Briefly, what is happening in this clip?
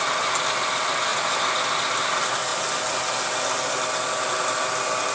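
Bridgeport milling machine running steadily, its spindle turning a homemade ductile cast-iron fly cutter at about 450 RPM while the power feed slowly advances the table. The cutter has not yet reached the aluminium case, so there is no cutting sound, only a steady machine hum with a faint steady whine.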